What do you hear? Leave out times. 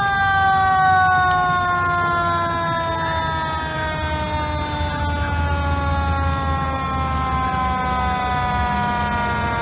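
Mechanical emergency siren winding down.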